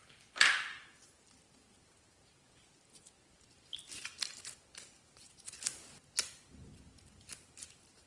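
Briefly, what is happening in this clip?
Small plastic containers and slime being handled by hand: scattered sharp plastic clicks and snaps, some loud, with short quiet gaps between them.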